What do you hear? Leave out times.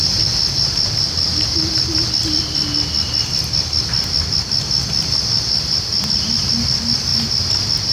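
A chorus of insects trilling without a break, high-pitched and fast-pulsing, with a few faint short calls now and then beneath it.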